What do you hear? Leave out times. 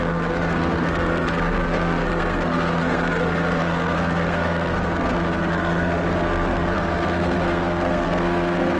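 Motorcycle engine running at a steady motorway cruise, one unchanging note, with heavy wind and road rush over the microphone. The sound is very loud, close to the engine.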